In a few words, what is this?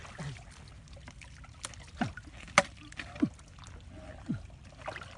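mud splashing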